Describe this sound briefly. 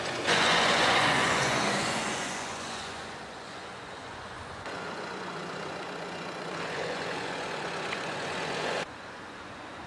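Street sound over several cut-together outdoor shots.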